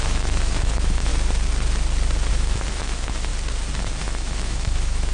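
Steady hiss and low hum with scattered clicks and crackle, the noise of a silent newsreel film transfer. No sound from the scene itself is heard.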